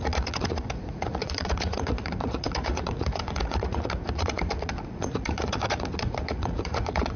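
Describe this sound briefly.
Typing on an HHKB Hybrid keyboard with Topre electrostatic-capacitive switches.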